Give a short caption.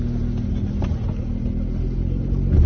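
Off-road vehicle's engine running at low revs as it crawls up a rocky trail, heard from inside the cab.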